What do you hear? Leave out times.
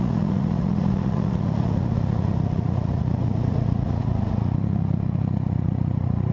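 Buell Blast's single-cylinder engine running under way on its freshly rejetted carburetor.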